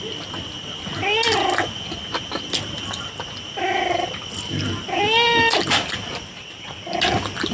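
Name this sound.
cat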